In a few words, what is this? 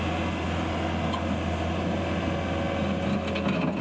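skid steer loader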